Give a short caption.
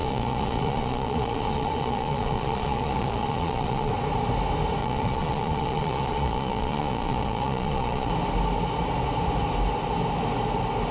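T-45 Goshawk jet trainer in low-level flight: its single Rolls-Royce Adour turbofan and the airflow make a steady, even rush of noise carrying a constant mid-pitched hum.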